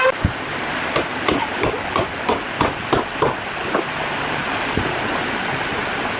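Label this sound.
knocking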